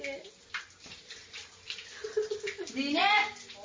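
A person's voice, unworded, in a small echoing room: a brief sound at the start, then a long drawn-out call that swells to its loudest about three seconds in.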